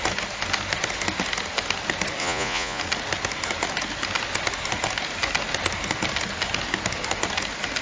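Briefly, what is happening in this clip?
HO scale model train running on Kato Unitrack, its wheels rolling with a steady rush and rapid clicking over the rail joints.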